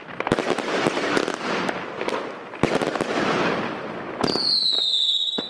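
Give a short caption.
Evolution Fireworks 'Skyline on Fire' firing: a rapid barrage of shots and bursts, densely packed.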